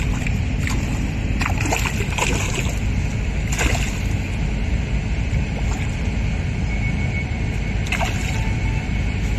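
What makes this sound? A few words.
water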